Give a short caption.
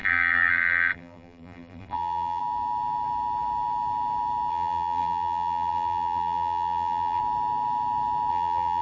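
TFT EAS 940A encoder sending an Emergency Alert System Required Monthly Test.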